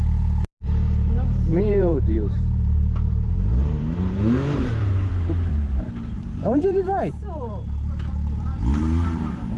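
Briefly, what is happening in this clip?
Can-Am Maverick X3 side-by-side's engine running steadily at low revs, heard from inside the open cockpit.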